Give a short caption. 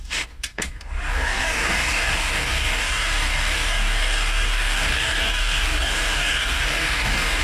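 Handheld electric heat gun blowing steadily while shrinking heat-shrink sleeving over cable terminals.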